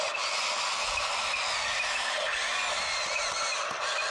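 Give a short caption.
Small electric gear motors of radio-controlled construction trucks whining as they run, with the pitch stepping up and down and a few small clicks.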